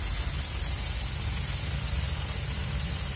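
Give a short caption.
Garden shower sprinkler heads spraying water: a steady hiss.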